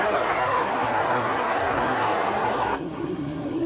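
Road traffic: a loud, steady rush of passing cars that cuts off abruptly about three seconds in, leaving a fainter steady hum.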